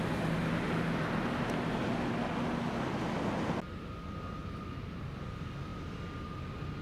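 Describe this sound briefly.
Steady outdoor construction-site and road-traffic noise.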